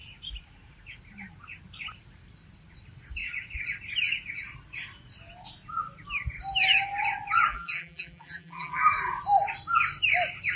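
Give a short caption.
Small birds chirping and twittering in a busy, overlapping chorus of short calls.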